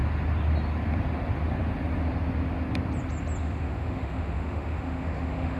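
Low, steady rumble of a Chiltern Railways diesel multiple unit approaching from a distance, with a bird chirping a few times about halfway through.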